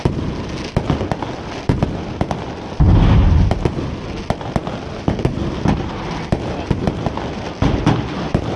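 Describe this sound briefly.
Fireworks going off in quick succession: many sharp cracks and pops.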